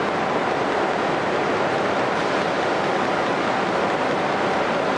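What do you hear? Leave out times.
Processing machinery in a plant running steadily: a continuous noise with faint steady hum tones.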